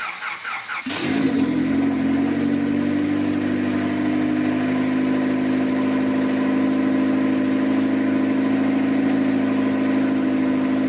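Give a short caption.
Turbocharged Honda D16 four-cylinder engine in a Civic cold-started.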